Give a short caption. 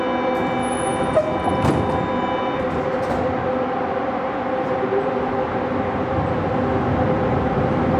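Berlin U-Bahn type D57 'Dora' train.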